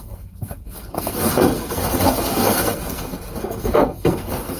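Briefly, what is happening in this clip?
Plastic packaging bags and cardboard rustling and crinkling as they are handled, with scattered sharp crackles and taps, while bagged toy pieces are pulled from a box.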